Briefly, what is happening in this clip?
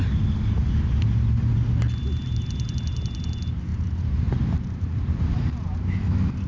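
Low rumble of wind buffeting an outdoor camera microphone, with scattered faint knocks.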